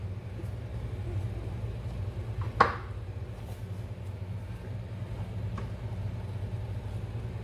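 Hands stretching pizza dough on a wooden board over a steady low hum, with one sharp knock about two and a half seconds in.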